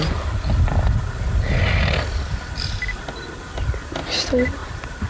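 Hippos at the water's edge giving two short low grunts, one near the start and one near the end, with a breathy snort in between; quiet.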